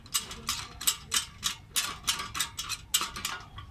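Light metallic clicks in a quick, fairly even run, about three a second, as a bolt, washer and nut are fitted by hand to a barbecue's steel leg bracket.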